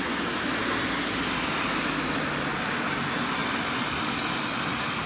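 Diesel engines of a ROPA self-propelled beet harvester and an accompanying tractor running steadily under working load, a continuous low engine hum with the harvester's machinery noise over it.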